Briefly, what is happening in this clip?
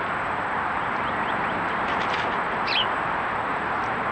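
Brief high chirps of small songbirds over a steady outdoor background.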